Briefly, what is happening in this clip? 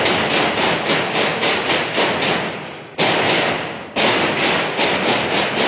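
A row of metal trash cans beaten with drumsticks in a fast, steady percussion rhythm.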